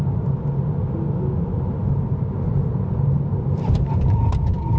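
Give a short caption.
Tyre and road noise of a Tesla Model 3 Highland RWD on Michelin e-Primacy tyres, heard inside the cabin at speed: a steady low rumble.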